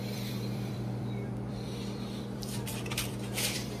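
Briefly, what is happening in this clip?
A steady low hum, with a few soft rustles and knocks.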